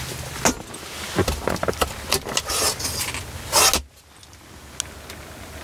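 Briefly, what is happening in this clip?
Clicks and knocks from the car's rear cabin trim being handled: a low hum.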